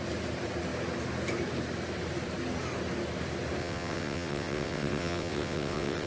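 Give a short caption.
Workshop machinery running with a steady hum.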